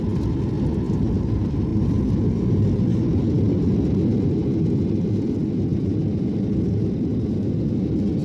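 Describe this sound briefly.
Airliner cabin noise at a window seat as the plane lands and rolls down the runway.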